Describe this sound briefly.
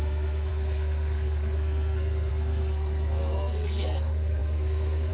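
Porsche 928's V8 idling steadily through its dual exhaust just after startup.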